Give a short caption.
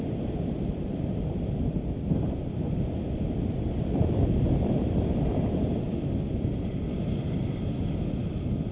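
Steady rush of airflow buffeting the camera's microphone as a paraglider glides through the air, a low, even roar with no tones.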